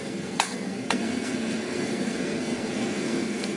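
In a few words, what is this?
hammer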